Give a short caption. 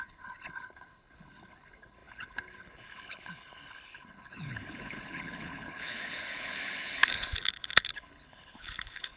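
Scuba diver's regulator breathing underwater.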